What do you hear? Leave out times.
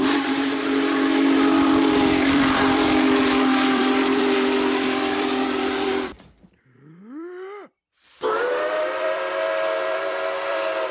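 Steam locomotive whistles from several different engines, blown one after another in four blasts. Each blast is a chord of several steady tones.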